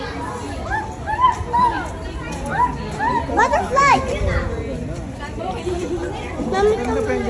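Children's voices and people chattering, with a run of high, rising-and-falling calls in the first half.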